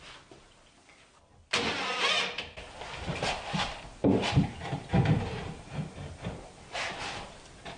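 Wooden boards being handled and laid onto a wooden cabinet frame: a sudden burst of rasping, scraping noise about one and a half seconds in, then several separate knocks of wood on wood, the loudest a little past the middle.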